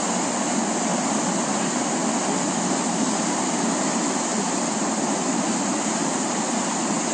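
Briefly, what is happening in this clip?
Steady rushing of whitewater from the Eisbach standing river wave, the water churning over the weir in an even, continuous wash.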